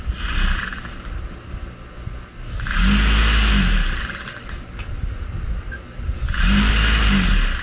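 Juki industrial high-speed sewing machine stitching in two bursts of about a second and a half each, about three seconds apart. At each burst the motor's pitch rises quickly as it speeds up and drops as it stops.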